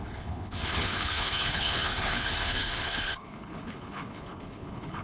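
Lepin M motor, a copy of the Lego Power Functions motor, running on the test bench as it pulls a weight on a string. It makes a steady high-pitched whir that cuts off abruptly about three seconds in. A few faint clicks follow.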